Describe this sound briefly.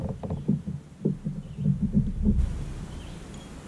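Handling knocks and thumps against a fishing kayak's hull as the angler moves about with his rod.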